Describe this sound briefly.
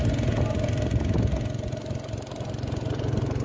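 Small boat's engine running steadily, with a low, even drone.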